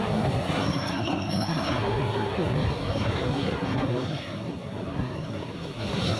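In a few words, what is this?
traffic noise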